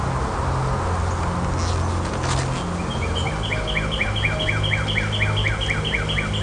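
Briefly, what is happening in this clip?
Honeybee colony humming steadily from the open hive as a frame of bees is lifted out.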